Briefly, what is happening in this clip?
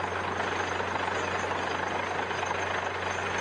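Borewell drilling rig running steadily: a constant low engine drone under dense mechanical noise from the drilling, unbroken throughout.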